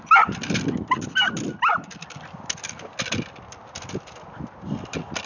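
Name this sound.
dog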